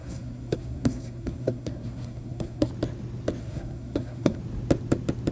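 Stylus writing on a pen tablet as a formula is handwritten: a string of faint, irregular clicks and taps, a few a second, over a steady low hum.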